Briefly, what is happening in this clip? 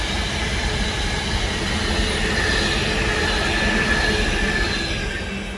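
Intermodal container wagons of a freight train rolling past, wheels rumbling on the rails with high steady whining tones over the top.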